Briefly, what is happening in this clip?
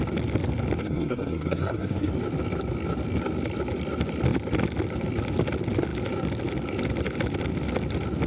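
Mountain bike descending a rough dirt and gravel road: steady rush of wind on the microphone over the rumble and rattle of tyres on loose ground, with a few sharp knocks from bumps.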